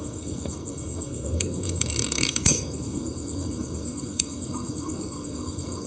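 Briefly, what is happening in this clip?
Handheld lighter being struck several times, each strike a sharp click.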